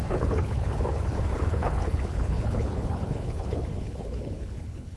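A rolling thunderclap over steady rain: a deep rumble with crackling in its first couple of seconds, then a slow fade.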